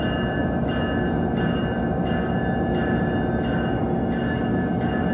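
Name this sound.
electric locomotive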